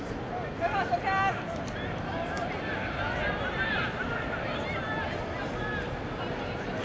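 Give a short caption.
Indistinct, overlapping voices of players and onlookers calling out across an open field.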